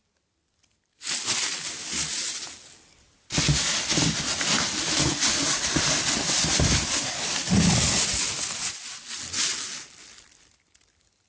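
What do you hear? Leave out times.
Thin plastic wrapping crinkling and rustling as a wrapped firework shell is handled right against the microphone. It comes in three bouts with short pauses between them.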